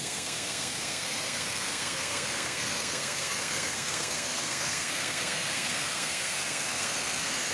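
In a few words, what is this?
waterfall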